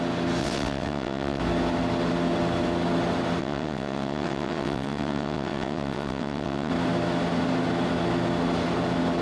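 Steady engine-like running hum: a few low steady tones under a noisy rush, swelling slightly just after the start and then holding level.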